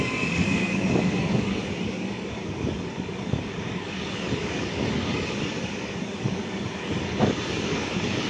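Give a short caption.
Trenitalia Rock double-deck electric train rolling slowly past along the platform: a steady rumble of wheels on rail.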